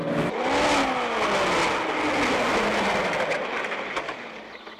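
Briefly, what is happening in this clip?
Car engine and road noise.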